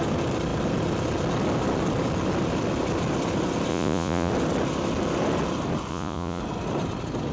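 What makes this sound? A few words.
dirt bike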